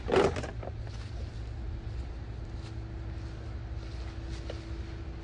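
A single loud, brief plastic clatter and rustle about half a second in, as a pair of plastic leaf scoops is dropped onto leaf-strewn grass. After it, a steady low background rumble with a faint hum.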